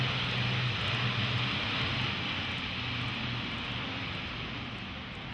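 Aircraft passing overhead: a loud, steady engine roar with a low hum, slowly fading, then cut off sharply near the end.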